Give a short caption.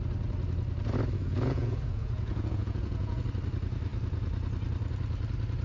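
Polaris ATV engine idling steadily.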